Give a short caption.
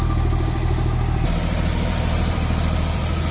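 John Deere 5050D tractor's three-cylinder diesel engine running steadily under load while it pulls a Shaktiman rotavator tilling deep into the soil.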